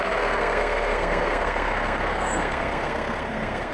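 Renault Master minibus engine running with a steady low rumble, its sound slowly fading.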